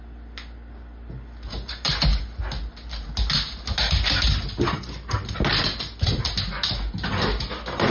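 A dog playing with an inflated rubber balloon. From about two seconds in comes a rapid, irregular run of loud bumps, scuffs and rubbery thuds as she lunges at and mouths the balloon and her paws scrabble on the laminate floor.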